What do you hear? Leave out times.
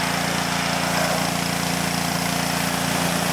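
Pressure washer running steadily, its water jet hissing as it blasts a stripped metal computer case.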